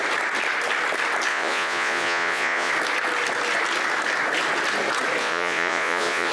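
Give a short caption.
Audience giving a standing ovation: loud, dense, steady clapping from a large crowd.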